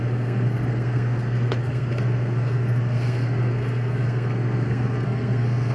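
Steady low mechanical hum with an even whooshing air noise from a machine running nonstop, with a faint click about one and a half seconds in.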